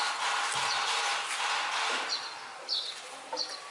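Birds calling in the background: a hoarse, rushing sound for about the first two seconds, then three or four short high chirps.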